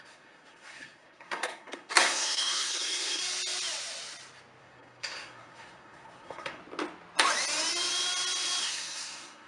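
Power drill/driver run twice, about two seconds each: the motor whines up to speed, holds a steady pitch, then winds down, spinning screws out of the blower's engine covers. Short clicks and knocks of the tool being handled come between the runs.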